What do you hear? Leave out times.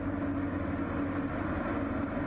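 Light experimental aircraft's engine and propeller running steadily at takeoff power through the takeoff roll and climb-out, the pitch holding level throughout.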